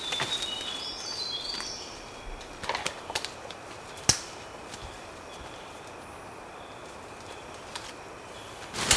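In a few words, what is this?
rustling vegetation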